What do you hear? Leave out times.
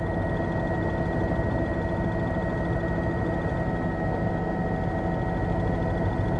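Steady drone of a helicopter's turbine engine and rotors, heard from aboard, with a thin whine over a low rumble.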